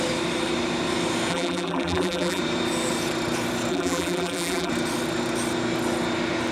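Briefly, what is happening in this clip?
Delta 12-inch disc sander running with a steady motor hum while a wooden pattern disc is held against the spinning abrasive and turned round, giving an even rasp of wood being sanded.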